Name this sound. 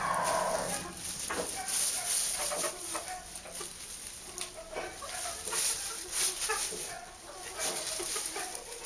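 chicken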